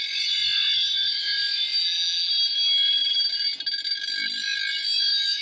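Power grinder's spinning abrasive wheel grinding the steel edge of a long machete, a loud, steady, high-pitched screech as the blade is held against the wheel.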